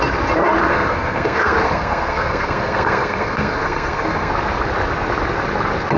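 Beef kosha sizzling in its oil in a metal karahi while a metal spatula stirs and scrapes through the meat, at the stage where the meat is frying down after its water has cooked off. Two sharp knocks of the spatula against the pan come close together near the end.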